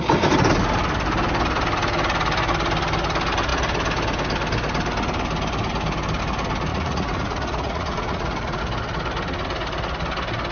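Tractor engine running steadily with a rapid knocking beat, starting suddenly and easing off slightly in loudness.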